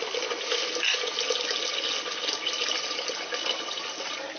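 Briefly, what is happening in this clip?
Cooking over a pot.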